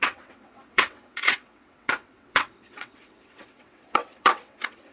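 A blade chopping into a bamboo tube: about ten sharp, irregularly spaced chops, with wood splitting off as chips.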